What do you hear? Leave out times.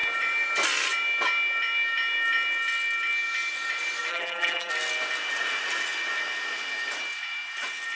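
MBTA commuter rail coaches rolling slowly past at close range with a steady high-pitched wheel squeal, and sharp clicks as the wheels cross rail joints.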